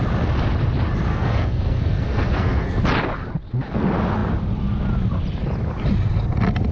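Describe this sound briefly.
Rushing air from a paraglider's flight buffeting the camera microphone.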